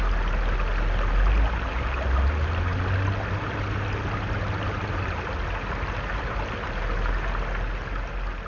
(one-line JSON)
{"title": "Weißwasser, Germany - Water pump 6", "date": "2016-10-18 17:51:00", "description": "Water needs to be constantly pumped from the ground around the mine area to prevent flooding. Along this road there is a pump every 100 meters or so.", "latitude": "51.49", "longitude": "14.62", "altitude": "169", "timezone": "Europe/Berlin"}